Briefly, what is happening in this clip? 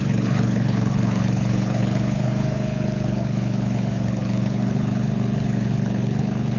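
Zero-turn lawnmower engine running steadily as the mower, rebuilt into a small bulldozer, drives and pushes dirt with its blade.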